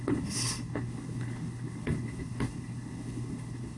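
A few light taps and clicks from fingers handling a cardboard toy box, the loudest about a third of a second in with a short rustle after it, over a faint steady low hum.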